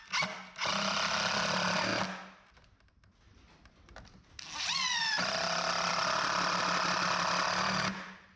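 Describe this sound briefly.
Cordless impact driver driving wood screws through a board into wooden blocks.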